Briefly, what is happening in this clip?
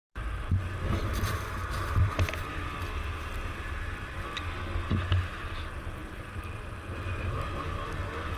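Snowmobile running while riding over snow, a steady low engine and track rumble with a few sharp knocks from bumps.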